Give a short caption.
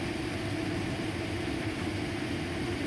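Combine harvester running steadily while harvesting corn, heard from inside the cab as a constant drone of engine and machinery.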